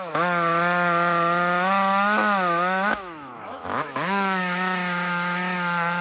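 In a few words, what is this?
chainsaw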